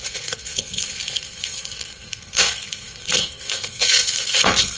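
Clear plastic wrapping crinkling and crackling as a bundle of adapter boards is unwrapped by hand, with three louder snaps in the second half.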